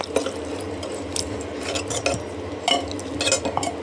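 Ladle and spoon clinking lightly against a serving bowl as soup is ladled in, with a few scattered short clinks and liquid drips over a faint steady hum.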